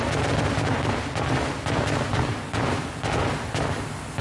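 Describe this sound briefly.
Aerial fireworks display: shells bursting in rapid succession.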